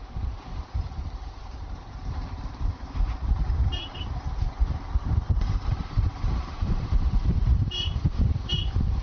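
Motorcycle running while being ridden, under a heavy, uneven low rumble. Three short high beeps cut through: one about four seconds in and two close together near the end.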